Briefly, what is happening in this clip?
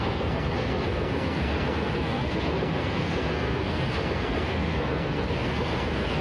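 Freight train of BTPN tank wagons rolling past at close range, their wheels running loudly on the rails.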